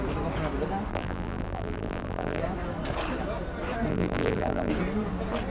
Plaza Salvador Allende, Valparaíso, Chile - market soundwalk
market at Plaza Salvador Allende, soundwalk at afternoon
(Sony PCM D50)
Valparaíso, Región de Valparaíso, Chile